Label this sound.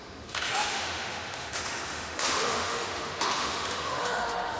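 badminton racket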